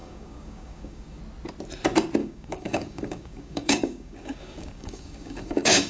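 3D-printed plastic parts of a model magnet motor clicking and knocking as its two halves are pushed together by hand: a few light clacks about two seconds in, another near four seconds, and the loudest knock near the end.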